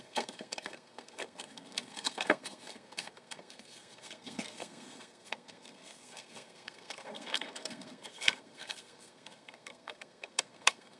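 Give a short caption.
Light, irregular clicks and taps of a plastic model roll cage being handled and pressed into a plastic model car body for a test fit, with a few sharper clicks among them.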